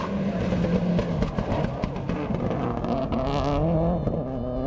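Subaru WRX STI rally car's turbocharged flat-four engine at full throttle on a gravel stage, approaching and passing: the engine note climbs, drops about four seconds in, then holds lower. Sharp cracks run through it.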